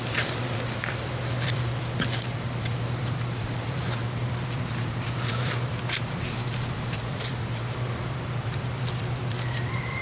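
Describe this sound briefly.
Hand digging in loose forest soil and leaf litter: scattered scrapes, light clicks and rustles as a digger and hands work through the dirt and debris, over a steady low hum.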